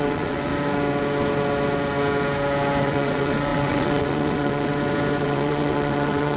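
Small R/C flying wing's motor and propeller running at steady throttle, heard from a camera on board the plane: an even-pitched drone with a thin high whine above it.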